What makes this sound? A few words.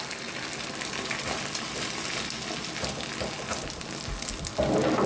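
frying food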